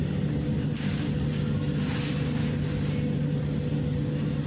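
Beef in broth boiling in a steel pot on a gas stove, over a steady low hum.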